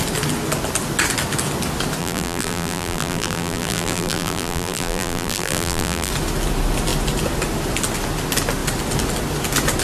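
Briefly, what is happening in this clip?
Typing on a laptop keyboard: scattered, irregular key clicks over a faint low steady hum.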